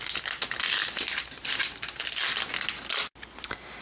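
Foil Pokémon booster pack wrapper crinkling in irregular crackles as it is handled and torn open; the sound drops out for an instant a little after three seconds in.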